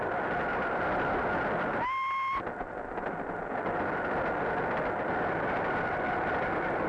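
SNCF 2D2 electric locomotive running at speed, a steady rumble with a faint hum in it. About one and a half seconds in comes one short whistle blast of about half a second.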